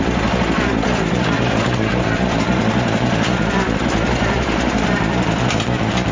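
Ariens garden tractor's engine running steadily through its short upright exhaust pipe, an even low-pitched drone.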